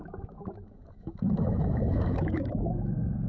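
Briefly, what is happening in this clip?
Scuba diver breathing through a regulator fed by a Blu3 Nomad surface-air system, heard underwater.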